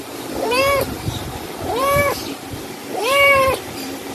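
Tabby kitten meowing three times, about a second apart, each meow rising and then falling in pitch.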